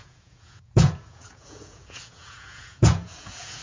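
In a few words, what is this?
door thuds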